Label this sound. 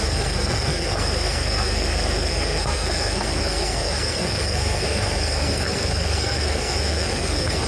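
insects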